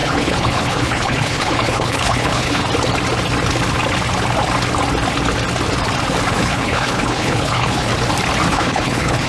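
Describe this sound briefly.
Steady rushing hiss of outdoor background noise with a faint low hum, broken by a couple of small sharp ticks.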